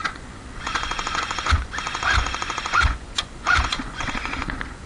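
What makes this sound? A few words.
airsoft gun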